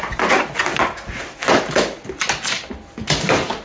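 A dog playing with a latex balloon: irregular clicking and scuffing of its claws and paws on the floor, mixed with taps of the balloon.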